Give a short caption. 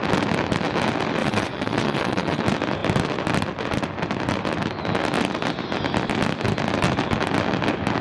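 A dense fireworks barrage: a continuous rattle of bangs and crackling from many shells bursting at once.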